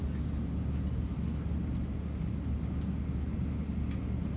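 Steady low rumble of a Shinkansen bullet train running at high speed, heard from inside the passenger cabin.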